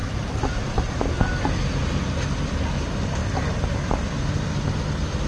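Steady rumble of wheels rolling on asphalt and wind on the microphone while riding along a road, with scattered light clicks and rattles.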